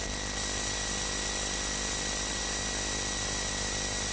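Steady electrical hiss with a low hum and faint buzzing tones: noise on the audio line, with no sound from the program itself.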